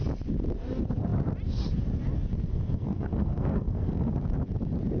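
Wind buffeting the camera microphone: a loud, uneven low rumble that rises and falls throughout.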